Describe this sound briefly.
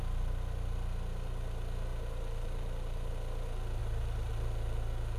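Toyota GR Yaris's 1.6-litre turbocharged three-cylinder engine idling steadily.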